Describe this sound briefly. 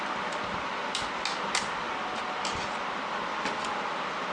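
Sharp clicks and taps of small printer parts being handled inside an opened Epson L380 inkjet printer.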